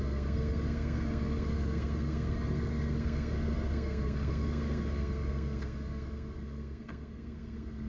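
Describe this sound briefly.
Valmet forwarder's diesel engine running steadily at working revs while its crane handles logs, the engine pitch dipping and recovering a little several times.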